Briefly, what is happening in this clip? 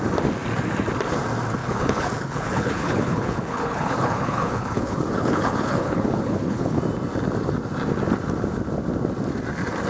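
Steady wind noise buffeting a Contour Roam action camera's microphone while longboarding, over a dense low rumble.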